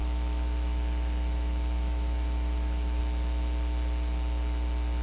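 Steady electrical mains hum with a faint hiss, unchanging throughout.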